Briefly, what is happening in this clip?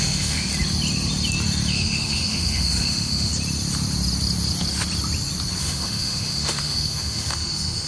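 Insects trilling steadily in one high, unbroken tone, over a low steady rumble.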